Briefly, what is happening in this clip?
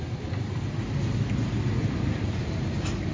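Steady low rumble of street traffic.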